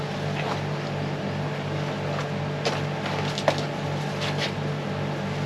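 Steady low mechanical hum of a running motor, with a few light clicks and rustles near the middle as a potted plant is handled.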